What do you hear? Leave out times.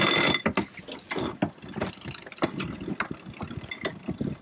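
Sailing-yacht winch ratcheting as a line is hauled in.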